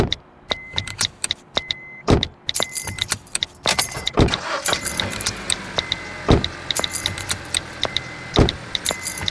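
Edited soundtrack of car sounds: a deep thump about every two seconds, with clicks and rattles in between and a short high beep repeating throughout.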